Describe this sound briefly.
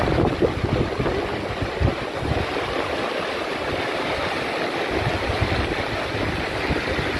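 Floodwater running steadily over a street and plaza.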